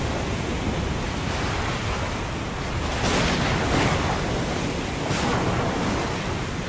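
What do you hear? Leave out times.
Storm at sea: a steady roar of wind, rain and surf.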